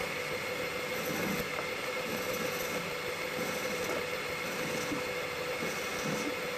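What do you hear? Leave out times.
Small metalworking lathe running with its tool cutting a small metal pin.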